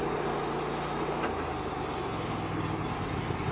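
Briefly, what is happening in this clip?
Wood-Mizer LT15 portable bandsaw mill running steadily while its band blade cuts through a large cedar log. The tone jumps abruptly a few times.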